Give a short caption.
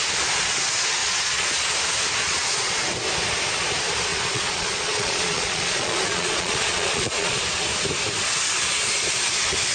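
Steady rushing noise of wind and sea, with wind buffeting the microphone.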